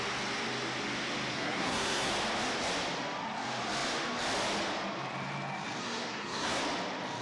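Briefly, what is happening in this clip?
Monster truck engines running, with several short, loud revving surges.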